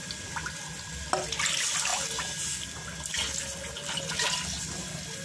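Wet ground poppy-seed paste being pushed out of a ceramic bowl by hand into a pot of hot fried masala: wet, watery squelching and sloshing with a few louder swishes, over the frying masala.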